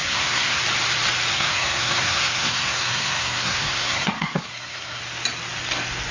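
Chicken drumsticks and sliced onions sizzling in a frying pan while a wooden spoon stirs them. A few sharp knocks come about halfway in, after which the sizzle is much quieter.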